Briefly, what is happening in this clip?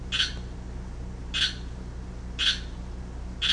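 Young male Pacific chorus frog (Pseudacris regilla) giving its advertisement call.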